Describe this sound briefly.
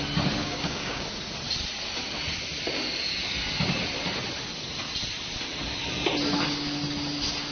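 Automatic rotary pouch packaging machine running.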